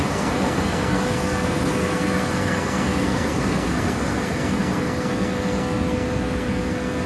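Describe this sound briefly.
Horizontal hydraulic baler for shredded paper running.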